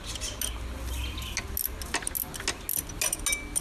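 Hand ratchet clicking in short irregular runs, with metal tool clinks, as an alternator mounting bolt is loosened.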